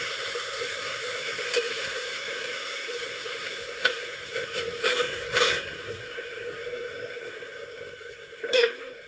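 Chaya greens and fried sun-dried fish sizzling in a stone-coated wok as they are stir-fried, with a few sharp scrapes and knocks of the utensil against the pan. The sizzle dies down near the end.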